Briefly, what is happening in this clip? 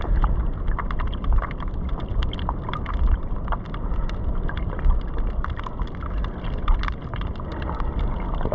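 Shallow reef water heard from under the surface: a steady low rumble of surging water, sprinkled with many sharp clicks and crackles.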